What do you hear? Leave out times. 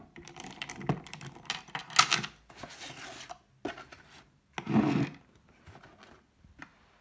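Metal chain handle of a Marc Jacobs Decadence perfume bottle jangling in irregular bursts as the bottle is handled, with sharp knocks as it is moved about and set down on the table.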